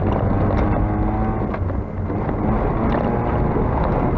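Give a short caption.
Race car engine heard from inside the cabin at speed on a rough dirt course.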